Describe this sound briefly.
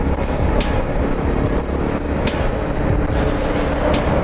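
Royal Enfield motorcycle running steadily at road speed, its engine note mixed with a heavy rush of wind on the microphone.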